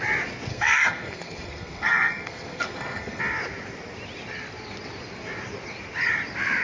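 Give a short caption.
A flock of crows cawing, with short separate caws scattered throughout.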